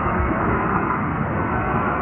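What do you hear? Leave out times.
Steady rushing outdoor noise of wind on the microphone and street traffic.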